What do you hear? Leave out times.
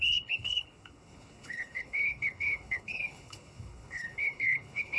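Lutino cockatiel singing: a long run of short whistled phrases that glide up and down, one after another with brief pauses.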